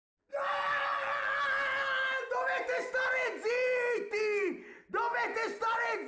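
A man yelling at full voice close to the microphone: one long held shout, then a run of short shouted syllables, each dropping in pitch at its end.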